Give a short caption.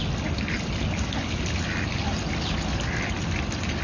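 Domestic duck quacking.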